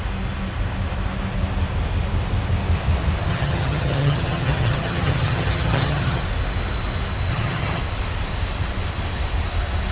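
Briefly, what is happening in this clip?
Freight train of autorack cars rolling past: a loud, steady low rumble of steel wheels on rail.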